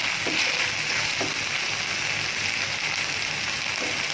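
Masala oats and chopped vegetables sizzling in a nonstick frying pan, with a wooden spatula stirring and scraping through them a few times.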